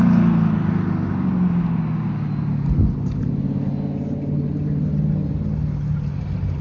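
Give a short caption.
Small-block Chevy V8 in a Volvo 240 revving hard.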